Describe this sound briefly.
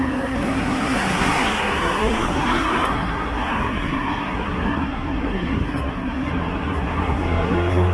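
City street traffic: cars and other motor vehicles passing, their engines rumbling and rising and falling in pitch.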